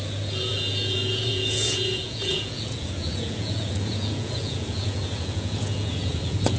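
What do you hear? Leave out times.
A steady low mechanical rumble.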